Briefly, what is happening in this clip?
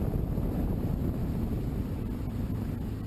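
Outboard motor running while a small boat is under way, mixed with wind rumbling on the microphone.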